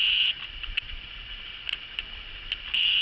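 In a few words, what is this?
insect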